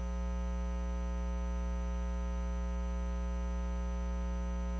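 Steady electrical mains hum with a long stack of even overtones, a low buzz that does not change.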